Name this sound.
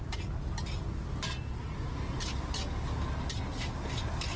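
wok stirring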